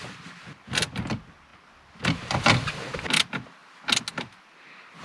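A screwdriver driving in the bottom mounting screws of a car's dashboard head unit: several short clicks and rasps with pauses between them.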